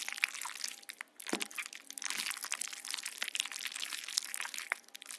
Swirling in alien substance
This sound can be used for different kinds of mass being moved.
alien, glibber, asmr, weird, brain, closeup, porridge